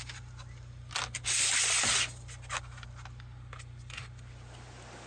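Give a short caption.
Handling noise as a box of paint tubes and a card of painted swatches are moved about on a table: scattered clicks and knocks.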